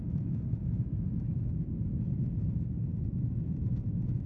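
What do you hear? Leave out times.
Cabin noise of a Boeing 737-800 climbing after takeoff, heard at a window seat over the wing: a steady, loud CFM56-7B engine and airflow rumble. A faint high whine comes in a few times and drops in pitch.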